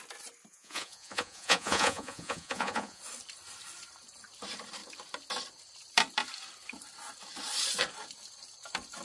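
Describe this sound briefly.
Irregular clicking, knocking and clattering of hand work, with a few louder clusters of knocks.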